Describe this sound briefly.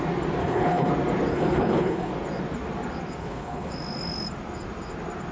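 Boeing 777-300's twin jet engines rumbling in the distance as the airliner climbs away after takeoff, the sound fading gradually.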